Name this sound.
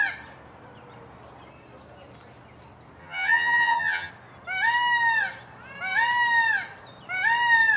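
sheep; peacock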